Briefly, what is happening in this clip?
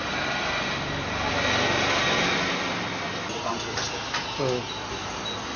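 A road vehicle passing.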